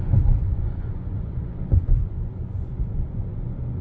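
Road and tyre noise inside the cabin of a Hyundai Ioniq 5 electric car cruising along a straight road: a steady low rumble, with two brief bumps about half a second and two seconds in.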